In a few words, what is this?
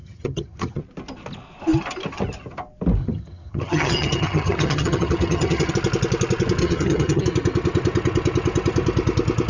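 boat engine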